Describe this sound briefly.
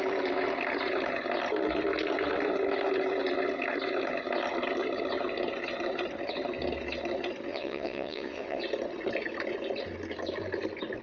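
Running water pouring steadily into a container, starting abruptly.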